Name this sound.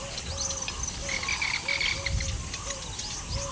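animal call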